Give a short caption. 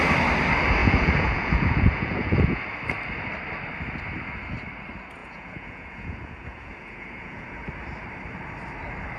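A TGV inOui high-speed train passing through the station at speed.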